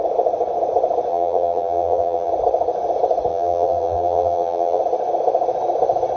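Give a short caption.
Radio-controlled model tractor-trailer truck's electric motor and gears whirring steadily as it drives.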